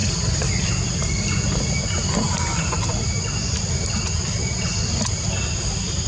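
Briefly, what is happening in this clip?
Steady chorus of insects, two unbroken high-pitched tones, over a low rumble.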